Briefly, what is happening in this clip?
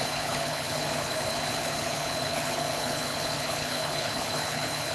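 Steady machine hum and hiss, with a thin high whine over a low drone and no change in level.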